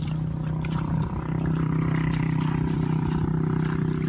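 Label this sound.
hum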